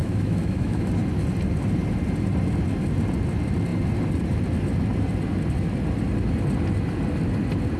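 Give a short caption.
Steady low roar inside a jet airliner's cabin in flight, from the engines and the air rushing past the fuselage, heard from a window seat over the wing.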